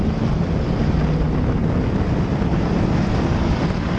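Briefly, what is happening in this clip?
Pure stock race car's V8 engine running hard at racing speed, heard onboard with wind rushing over the microphone. The engine note stays loud and fairly even, rising and dipping a little through the turns.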